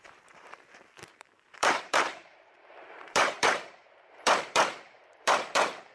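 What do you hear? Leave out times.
Handgun fired in five quick double-taps, ten shots in all.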